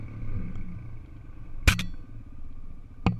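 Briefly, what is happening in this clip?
Dirt bike engine revving up and falling back several times while riding over rough ground.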